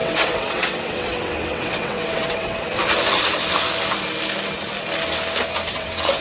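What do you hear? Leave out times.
Hart vacuum cleaner running on carpet, its motor whining steadily while it sucks up shredded paper fluff and small hard beads. The beads rattle and crunch through the head and tube in repeated loud surges.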